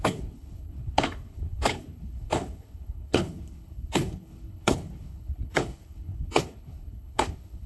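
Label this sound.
digging bar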